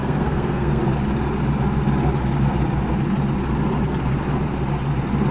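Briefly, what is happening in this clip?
Steady drone of a hovering RCAF CH-149 Cormorant search-and-rescue helicopter overhead: its rotors and three turbine engines running without a break.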